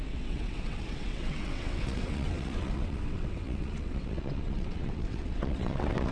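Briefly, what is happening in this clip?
Truck driving on a highway, heard from the cab: a loud, steady low rumble of engine and road noise.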